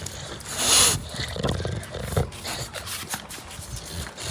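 A dog making low grumbling vocal sounds, with a short loud rush of noise about a second in.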